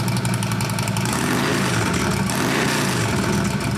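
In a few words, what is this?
motorcycle engine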